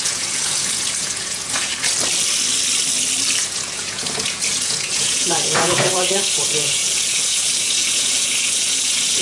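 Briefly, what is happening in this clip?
Kitchen tap running steadily into a stainless steel sink, the stream splashing over plastic parts being rinsed under it. Its sound briefly changes a few times as hands and parts move in and out of the stream.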